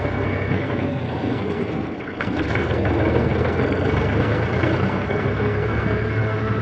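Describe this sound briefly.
Fiat 480 tractor's three-cylinder diesel engine running steadily as the tractor is driven, heard from the driver's seat.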